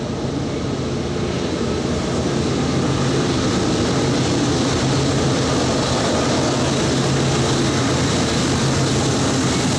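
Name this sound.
diesel locomotive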